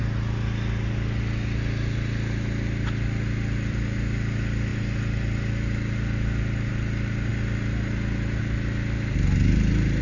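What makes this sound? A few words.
engine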